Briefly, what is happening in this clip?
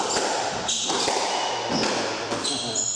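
Squash rally: the ball smacking off rackets and the court walls again and again, with short high squeaks of shoes on the hardwood floor, ringing in the enclosed court.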